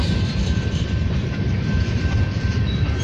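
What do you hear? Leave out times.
Loaded oil tank cars of a freight train rolling past, a steady low rumble with irregular clicks of the wheels over the rail joints and a thin steady high whine.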